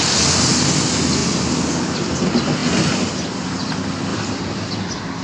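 Wind rushing and buffeting over a handheld camera's microphone, easing off toward the end.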